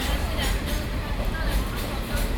Ruifang, New Taipei City - Underpass